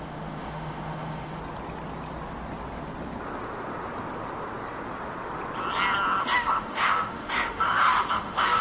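Geese honking: a run of short, repeated honks, about two a second, starting about five and a half seconds in over a steady background hiss.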